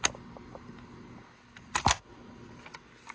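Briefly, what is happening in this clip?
Bolt action of a Winchester Model 70 rifle being worked by hand: a few sharp metal clicks of the bolt.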